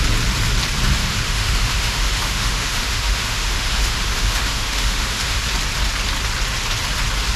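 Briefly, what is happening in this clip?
Steady rain hissing down during a thunderstorm.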